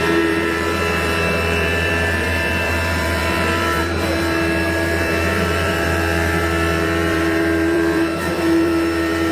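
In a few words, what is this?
wood lathe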